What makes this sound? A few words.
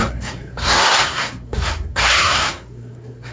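trowel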